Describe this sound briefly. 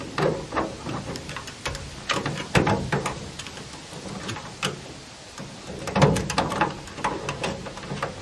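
Irregular clicks, taps and scrapes of a screwdriver and a stainless steel antenna mount plate being worked by hand into a pickup truck's bed-rail stake hole, with clusters of sharper knocks now and then.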